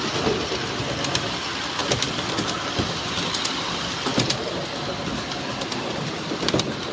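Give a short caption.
Large model train running on its track: a steady rolling rumble broken by many short clicks from the wheels.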